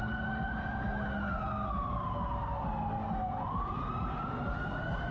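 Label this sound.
siren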